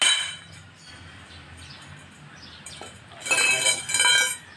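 Hammer blows on a tack-welded steel pipe: two sharp metallic clanks with ringing at the start, then two longer metallic rings about three and a half and four seconds in. The pipe is being knocked straight and flush at the joint before the full weld.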